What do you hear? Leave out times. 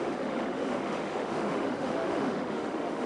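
Moscow Metro 81-717/714 subway train running through a tunnel, heard from inside the carriage: a loud, steady rumble of wheels on rails.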